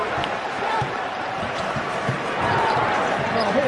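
Basketball dribbled on the hardwood court: a few sharp bounces over the steady noise of the arena crowd.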